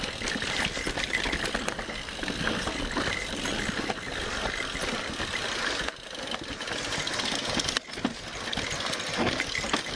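Mountain bike riding down a rough trail: tyres on dirt and rock, with a steady clatter from the chain and frame and a low rumble of wind on the microphone.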